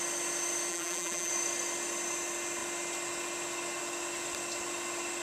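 Okamoto 1224-DX surface grinder running during its final roto-grinding pass, the wheel spinning over a part turned on an air-bearing spindle: a steady high whine over a low hum and hiss.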